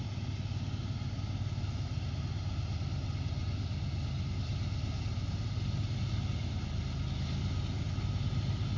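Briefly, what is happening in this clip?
Union Pacific diesel locomotives leading a grain train approach, their low engine rumble steadily growing louder.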